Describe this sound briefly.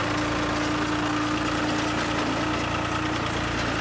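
Fiat 450 DT tractor's three-cylinder diesel engine running steadily under load, pulling a loader wagon as it picks up hay.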